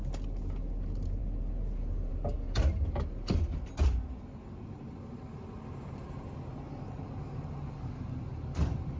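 Fire engine's diesel engine running with a steady low rumble, with a few sharp knocks and clunks about two to three and a half seconds in, and one more near the end, from the crew getting down from the cab.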